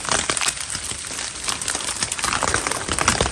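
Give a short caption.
Irregular crinkling and rustling of material being handled, with scattered light clicks and ticks.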